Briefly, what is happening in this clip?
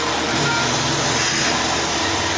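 Shop vacuum running at the cutter of a Tormach PCNC 1100 CNC mill as it machines a UHMW polyethylene pulley blank.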